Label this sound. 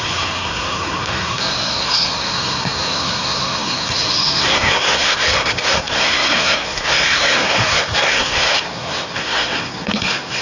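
birds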